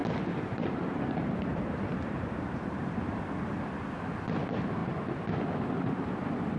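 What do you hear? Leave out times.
Aerial fireworks shells bursting.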